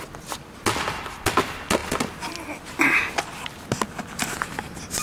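Handling noise of a camera phone being moved and set down on the floor: irregular sharp clicks and knocks against the device, with a brief rustle about two and a half seconds in.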